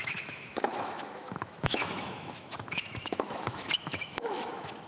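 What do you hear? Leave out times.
Tennis ball bounced on an indoor hard court before a serve: a series of sharp, irregularly spaced knocks.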